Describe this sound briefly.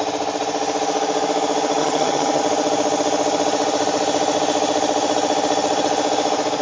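Speed Tech 1 HP belt-driven twin-cylinder piston air compressor running steadily, its electric motor driving the pump with an even mechanical hum and knock.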